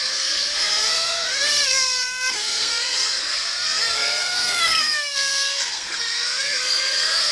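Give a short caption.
Several 1:8 nitro on-road RC cars, among them a Serpent 960, racing: their small glow engines make a high whine that rises and falls as they rev through the corners, with several engines overlapping.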